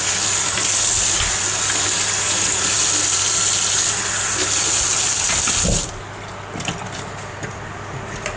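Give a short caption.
Kitchen tap running into a stainless steel sink as crabs are rinsed under the stream.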